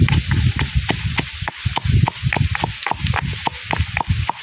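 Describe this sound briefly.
Guinea fowl meat frying in a pan while being stirred.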